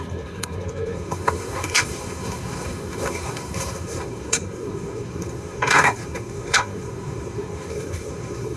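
Kitchen items being handled: scattered clicks and knocks from an oil bottle and its cap, a foil loaf pan and a glass mixing bowl, over a steady faint hum. The sharpest knock comes about a quarter of the way in, and a short clatter and another knock come past the middle.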